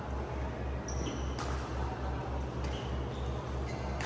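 Badminton play between rallies: shoes squeak briefly on the court about a second in, and a sharp racket hit on the shuttlecock comes near the end as the serve is played. A low pulsing hum runs underneath.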